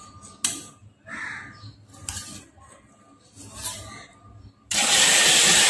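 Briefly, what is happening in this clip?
Kitchen knife cutting tomatoes.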